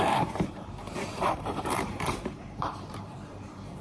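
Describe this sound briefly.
Kitchen handling noises.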